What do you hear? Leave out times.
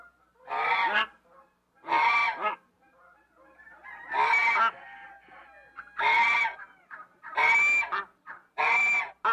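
African geese honking.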